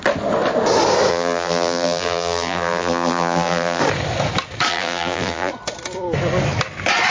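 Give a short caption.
Skateboards rolling on concrete, with a series of sharp clacks and knocks from boards popping and landing during tricks.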